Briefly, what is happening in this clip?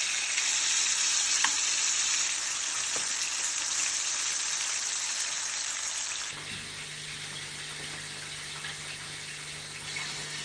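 Whole grunt fish frying in hot oil and garlic in a pan, a loud sizzle.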